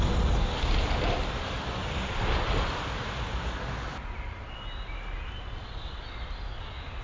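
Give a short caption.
Electric city tram passing close by on a wet street.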